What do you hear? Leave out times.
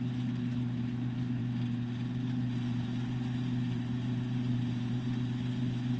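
New Holland TX36 combine harvester working through standing winter wheat: a steady drone of its diesel engine and machinery, growing slightly louder as it comes closer.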